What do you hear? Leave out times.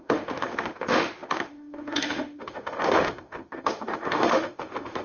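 Fingers picking small parts out of a clear plastic blister tray: irregular plastic clicks and crackles.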